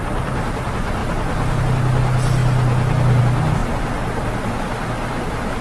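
Steady background noise with a low hum, which grows louder for about two seconds in the middle.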